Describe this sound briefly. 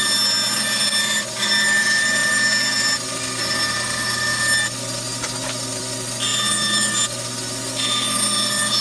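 Bandsaw running steadily, its motor humming and whining while the blade cuts a thin 1/8-inch board template. The upper tones shift a little as the piece is fed around the curve.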